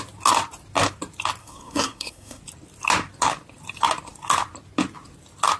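Close-miked biting and chewing of wet grey Turkestan clay paste: a quick series of crunches, about two a second.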